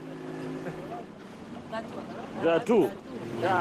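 Motorboat engine running at a steady pitch, with a person's voice breaking in briefly about three seconds in.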